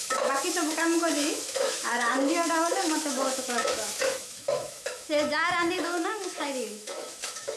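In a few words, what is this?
frying food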